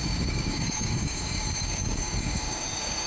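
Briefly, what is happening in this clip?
ČSD/ČD class 460 electric multiple unit arriving at a station.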